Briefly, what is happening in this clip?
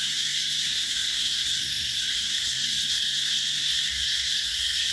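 Chorus of cicadas shrilling, a steady high-pitched drone without a break.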